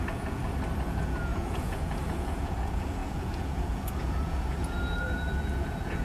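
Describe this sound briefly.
Freight train of covered hopper cars rolling past: a steady low rumble of steel wheels on rail.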